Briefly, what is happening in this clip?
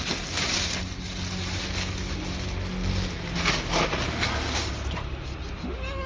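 A tabby cat crunching dry kibble over a steady low rumble of street traffic.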